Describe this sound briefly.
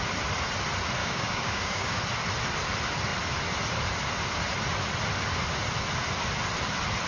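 River water rushing steadily over a shallow rapid, an even, unbroken rush of noise.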